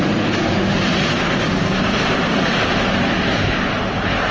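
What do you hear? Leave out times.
Airbus A400M's four TP400 turboprop engines at take-off power as the aircraft climbs out just after lift-off, a loud, steady propeller roar with a low drone underneath.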